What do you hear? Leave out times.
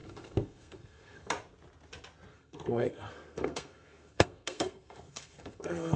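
Plastic front cover of a Mitsubishi ductless mini-split indoor unit being worked back onto the unit by hand: a run of sharp clicks, knocks and taps of hard plastic on plastic as it is pushed and snapped into place, with the cover being stubborn to seat.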